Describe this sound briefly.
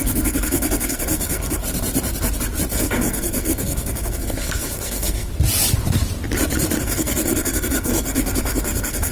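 White charcoal pencil scratching and rubbing across a paper tile as highlights are drawn in, with a few brief knocks.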